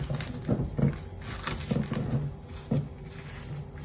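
Plastic cling film crinkling and rustling as hands pull on the lining to lift a frozen ice cream block out of a glass baking dish, with a few irregular light knocks.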